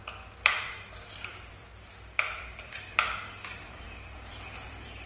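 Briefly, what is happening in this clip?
Steel spoon stirring a thick herbal paste in a small steel bowl: faint scraping with irregular light clinks of spoon on bowl.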